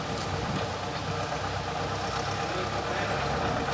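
Narrow-gauge diesel locomotive engine idling steadily.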